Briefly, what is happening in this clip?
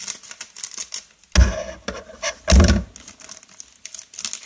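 Plastic poly mailer bag crinkling and tearing as it is pierced with a ballpoint pen and ripped open by hand.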